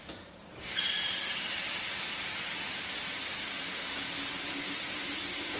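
Kitchen tap running water into the Bodum Pebo's glass lower pot, a steady rush that starts about a second in and shuts off just before the end with a brief knock.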